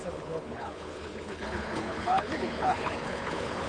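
An engine running steadily, a low even hum, with brief voices over it.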